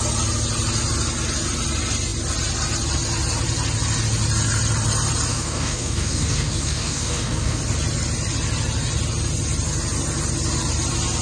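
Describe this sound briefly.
Shower sprayer hissing steadily as it jets water onto a wet dog's coat in a grooming tub, over a steady low hum.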